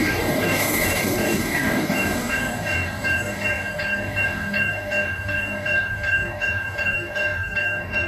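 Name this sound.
crossing bell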